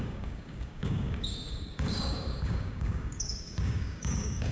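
A basketball being dribbled on a hardwood gym floor, bouncing about twice a second with the thuds ringing through the hall, with sneakers squeaking on the court.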